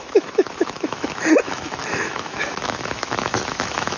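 Rain pattering on umbrellas, with many small drop ticks. In the first second a run of quick repeated high-pitched calls fades out, and one short rising call sounds about one and a half seconds in.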